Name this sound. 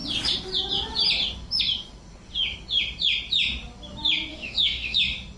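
chick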